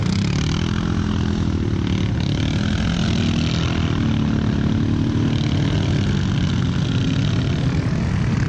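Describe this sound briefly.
Quad (ATV) engine running under way off-road.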